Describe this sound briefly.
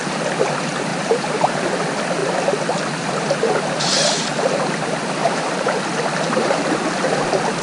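Steady rush of flowing river water, with a few short, higher hisses now and then.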